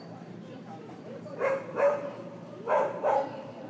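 A dog barking four times in two quick pairs, short pitched barks about a second apart.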